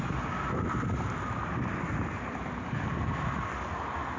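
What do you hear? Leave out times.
Aircraft engine noise from a plane that has just passed the airfield, a steady rush with a faint whine that slowly fades away, with wind gusting on the microphone.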